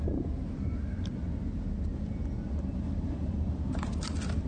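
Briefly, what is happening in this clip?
Steady low rumble.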